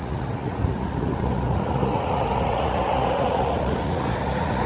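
Steady outdoor background rumble with wind on the microphone; a hiss swells a little in the middle.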